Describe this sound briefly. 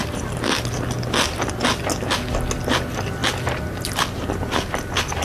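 Close-miked chewing of a Vietnamese fresh spring roll, with crisp lettuce inside the rice paper, giving a steady run of wet, crunchy clicks.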